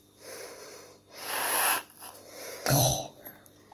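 Aerosol can of whipped cream spraying in short hissing bursts: a faint one, a stronger one in the middle, and a brief sharper one about three seconds in.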